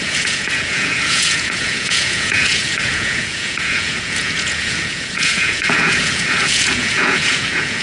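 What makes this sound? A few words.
sailboat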